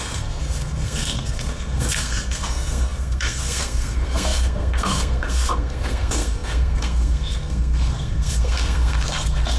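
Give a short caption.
Irregular small clicks, knocks and rubbing scrapes of tools and parts being handled on a mountain bike frame during cable-housing work.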